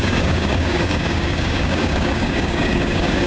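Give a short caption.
Freight cars of a long freight train rolling past at a steady speed: continuous rumble and wheel-on-rail noise, with a steady tone running under it.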